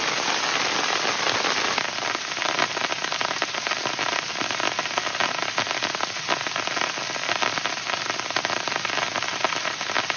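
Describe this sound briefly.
Heavy rain falling steadily on a tent.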